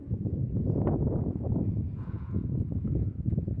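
Loud, uneven low rumble of wind buffeting a phone microphone, with the crunch of footsteps on dry, gravelly dirt.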